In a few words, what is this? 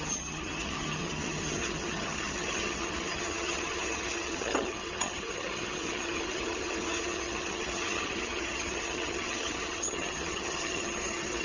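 buffing wheel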